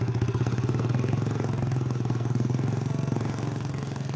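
A home-built monowheel's small engine running steadily with a fast, even pulsing beat.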